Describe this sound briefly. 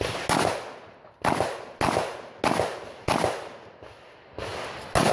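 Pistol shots fired on a practical shooting stage.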